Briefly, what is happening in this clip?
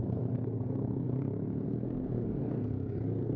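Sport motorcycle engine running while riding, its pitch rising gradually as the bike accelerates, with wind rumble on the action camera's microphone.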